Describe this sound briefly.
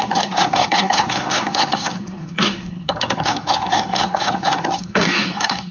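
Socket ratchet wrench clicking rapidly in long runs as bolts are undone, broken by short pauses and a few louder clacks.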